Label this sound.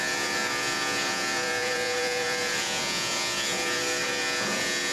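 hair clippers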